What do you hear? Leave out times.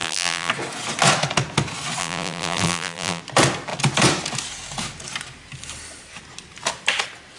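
Plastic clips along the seam of a Lenovo ThinkPad T580's bottom cover popping loose as the cover is pried open with a plastic pry tool: a series of irregular sharp clicks and cracks with plastic handling noise between them.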